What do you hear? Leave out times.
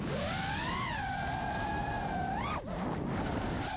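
FPV racing quadcopter's brushless motors whining, the pitch rising and falling with throttle changes, over a steady rush of air noise.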